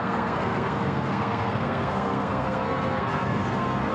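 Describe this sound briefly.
Steady football stadium crowd noise at an even level, with no single shout or burst standing out.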